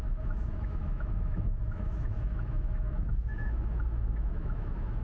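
Hyundai Casper driving at highway speed, heard from inside the cabin: a steady low rumble of its 1.0-litre three-cylinder engine and tyre noise. A brief faint high tone sounds a little past halfway.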